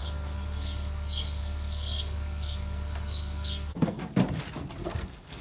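Small birds chirping repeatedly over a steady low hum. About four seconds in, the hum stops and there are irregular knocks and thumps with rustling in a straw-bedded barn, where goats are moving about.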